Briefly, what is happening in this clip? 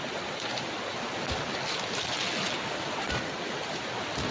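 Several sharp clacks of river stones being set down against one another along the edge of a plastic tarp.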